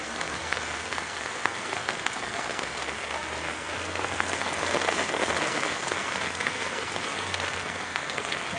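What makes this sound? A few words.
rain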